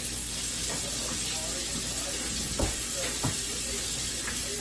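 Water running from a kitchen tap into the sink as things are washed, a steady hiss with a few light knocks of items against the sink, twice near the middle and once at the end.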